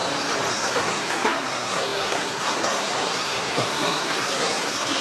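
A pack of electric 1:10 stadium trucks racing on a dirt track: their brushless motors whining and tyres scrabbling over the clay blend into a steady, loud noise, with one sharp knock about one and a half seconds in.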